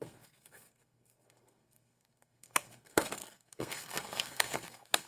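Clear plastic shrink wrap being crinkled and torn off a hardcover journal. A few soft handling sounds come first, then dense crackling begins about two and a half seconds in.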